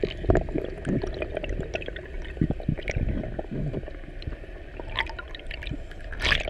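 Water gurgling and sloshing heard underwater, with a low rumble and many scattered clicks and crackles; a louder crackle comes near the end.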